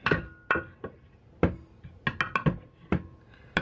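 Measuring cups and kitchen utensils being handled on a wooden counter: about ten sharp, irregular clinks and knocks, the first couple ringing briefly.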